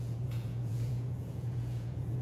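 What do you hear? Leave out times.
A steady low hum, with faint rubbing strokes of a duster wiping a whiteboard clean.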